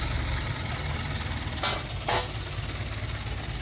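A vehicle engine idling with a steady low rumble, with two brief sharp noises a little before and after the halfway point.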